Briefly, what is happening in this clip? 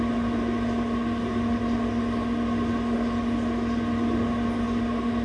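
Egg incubator running with a steady mechanical hum that holds one strong low tone.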